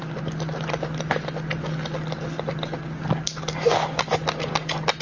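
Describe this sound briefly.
Close-up eating sounds of shrimp: shells crackling and crunching as they are bitten and chewed, in a dense, uneven run of sharp clicks. A steady low hum lies underneath.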